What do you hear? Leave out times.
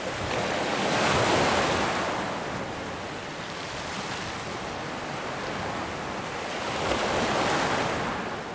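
Ocean surf.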